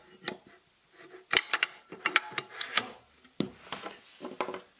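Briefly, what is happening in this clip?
Beretta 682 over-and-under shotgun being put together on a wooden bench: irregular metallic clicks, clacks and knocks as the barrels are fitted onto the action and the fore-end is handled, some with a brief ring.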